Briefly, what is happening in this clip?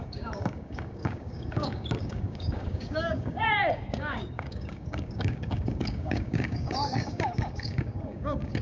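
Basketball bouncing repeatedly on a concrete court during play, with players' voices.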